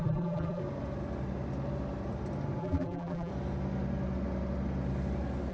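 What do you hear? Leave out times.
Diesel farm tractor engine running steadily.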